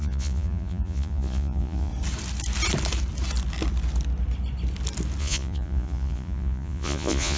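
Tissue paper and the plastic film of costume fairy wings crinkling and rustling as the wings are handled in their box, in a few short bursts with quieter gaps between.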